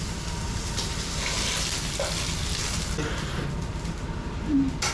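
Samgyeopsal (thin pork belly) sizzling in a frying pan, a steady hiss that thins out about three seconds in. A single sharp click near the end.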